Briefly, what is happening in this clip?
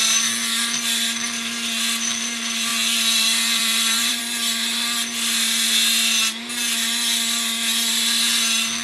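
Handheld rotary tool with a thin cut-off wheel cutting through a 1:64 diecast metal car body: a steady motor whine under a gritty, hissing grind of the wheel on the metal.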